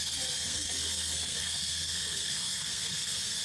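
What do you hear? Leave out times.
Monkeys swimming in a pond, with faint water sloshing and lapping over a steady hiss.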